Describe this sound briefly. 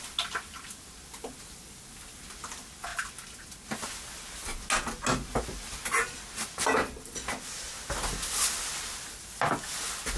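Dishes and wooden kitchen items being handled and set down: irregular knocks and clinks, some sharp and loud.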